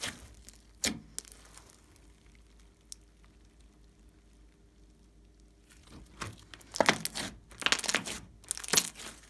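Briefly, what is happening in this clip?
Hands squeezing, folding and stretching a large lump of glossy slime mixed with floam beads, giving sticky crackling and popping.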